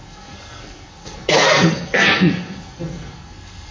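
A person coughs twice in quick succession, starting about one and a half seconds in.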